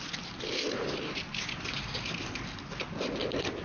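Thin cardboard strips rustling and scraping against each other in the hands while a metal paper brad is worked through their holes, with a few small clicks near the end.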